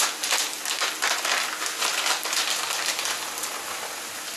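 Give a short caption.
Food frying on a hot propane flat-top griddle: a steady sizzle.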